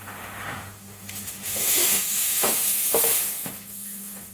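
Pressure cooker hissing as steam escapes past its weight valve for about two seconds, with a few light clicks; the cooker is still under pressure after cooking the pav bhaji vegetables.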